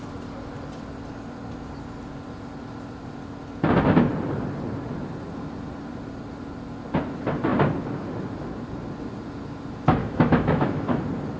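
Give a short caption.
Aerial firework shells bursting.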